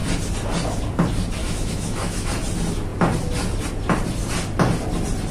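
Chalk writing on a blackboard: soft scratching strokes with a few sharper taps.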